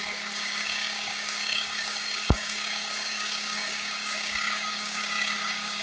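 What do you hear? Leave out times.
Milling machine spindle running with an end mill side-cutting a 10 mm aluminium bar, squaring the stock down to size.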